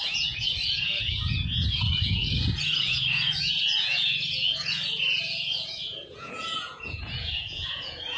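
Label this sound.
bird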